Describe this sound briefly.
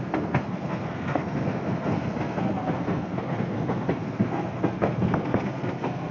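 Steam-hauled passenger train rolling along: steady rumble of the car's wheels on the track with a clickety-clack over the rail joints and scattered louder knocks.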